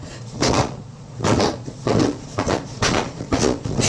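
A run of quick knocks and rustles, about eight or nine, coming closer together and getting louder toward the end.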